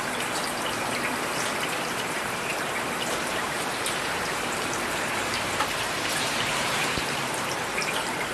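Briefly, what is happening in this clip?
Heavy rain falling steadily: a dense, even hiss of rain with scattered ticks of individual drops.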